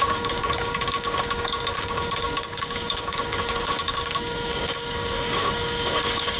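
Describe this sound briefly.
Chicken and spices sizzling and crackling in a steel pot.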